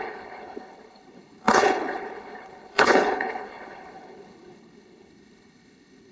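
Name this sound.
pistol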